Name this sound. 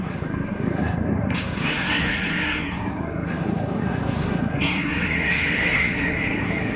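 broom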